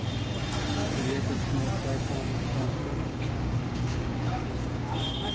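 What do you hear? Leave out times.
Busy street and workshop ambience: background voices over a steady rumble of road traffic.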